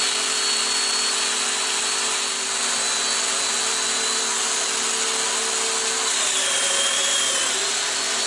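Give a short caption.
Festool Domino joiner running with a vacuum on its dust port, a steady motor whine that sags in pitch as the cutter plunges into walnut.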